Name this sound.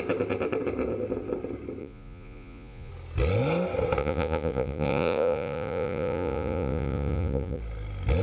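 car exhaust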